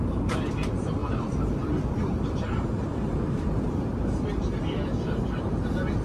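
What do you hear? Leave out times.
Steady airliner cabin noise, a low rush of air and engines, with people talking indistinctly in the background.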